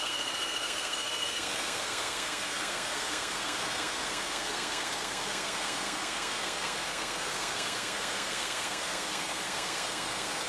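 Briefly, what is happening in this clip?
Loud, steady engine-room machinery noise.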